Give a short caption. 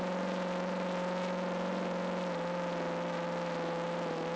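Monster truck's engine running loudly under the passenger cab.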